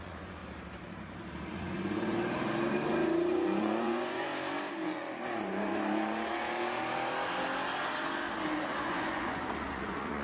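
Air-cooled Porsche 911 flat-six accelerating away, its revs rising, dipping at a gear change about halfway, then climbing again as it pulls off down the road.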